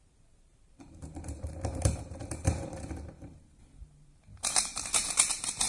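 Plastic 3x3 speed cube, a Yuxin Little Magic freshly lubed with Angstrom Gravitas and Dignitas, clicking as it is handled and pressed together, then turned fast near the end in a dense run of clicks lasting about a second and a half.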